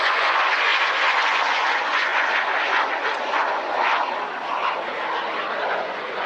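Temco Super Pinto jet trainer's General Electric J85 turbojet running at high power in a low pass, a loud steady rushing jet noise that eases slightly about four and a half seconds in as the jet climbs away.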